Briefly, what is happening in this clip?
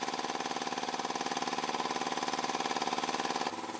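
A small engine running steadily.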